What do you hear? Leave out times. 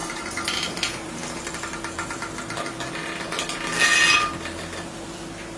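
Battery-powered toy bugs buzzing and rattling as they skitter across a plastic tray.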